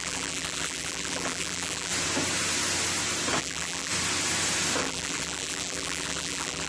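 Sliced bell peppers, carrots and onion sizzling steadily in a stainless steel skillet as they are stir-fried, with a few knocks of the spatula against the pan.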